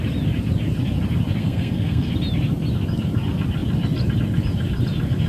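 Swamp and rice-field ambience: a steady low rumble under many faint, rapid high chirps from small creatures.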